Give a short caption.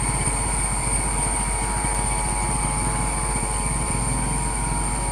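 Indian Railways electric locomotive approaching in the distance: a steady low rumble with steady high-pitched tones above it.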